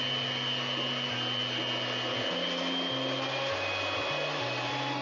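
Electric mixer whipping egg whites, running steadily with a high whine.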